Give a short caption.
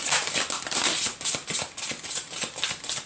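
A deck of tarot cards being shuffled by hand: a quick, irregular run of light card clicks and flicks.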